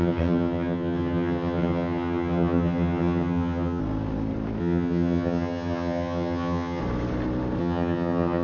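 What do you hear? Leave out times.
Motor scooter's engine running under way, its note climbing slowly and dropping back several times as the rider accelerates and changes gear, over a steady rush of wind and road noise.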